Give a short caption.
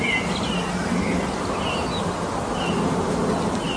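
Songbirds chirping in many short calls.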